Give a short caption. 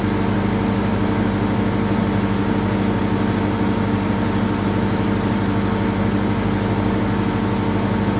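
Steady mechanical hum of a running machine, several even tones over a constant hiss that never changes in level.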